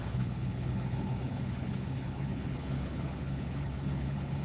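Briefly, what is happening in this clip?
Bus diesel engine running at road speed, heard from inside the driver's cabin, a steady low drone mixed with road and cabin rattle and a few short sharp sounds.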